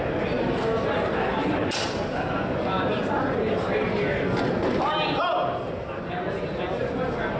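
A single sharp clash of steel longsword blades about a third of the way in, over steady voices chattering in a large hall; a voice calls out loudly a little after the middle.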